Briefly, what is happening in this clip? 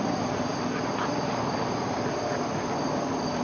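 Steady, high-pitched chorus of field insects.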